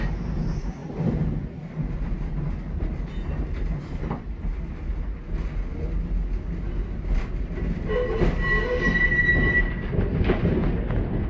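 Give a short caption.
Heritage Brisbane drop-centre electric tram running, heard from inside its open car: a continuous low rumble of wheels on rail with frequent clicks and rattles.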